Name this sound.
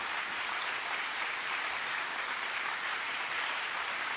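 applause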